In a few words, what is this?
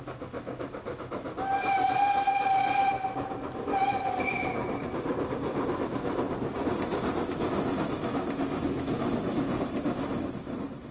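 steam locomotive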